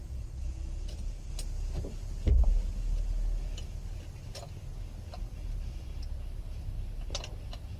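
Scattered small clicks and taps from hands working among the engine's fittings, with one heavy thump about a third of the way in.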